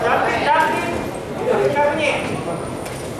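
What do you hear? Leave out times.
Men's voices calling out in short shouts, several times over the fight, the way corners and spectators yell during a kickboxing bout.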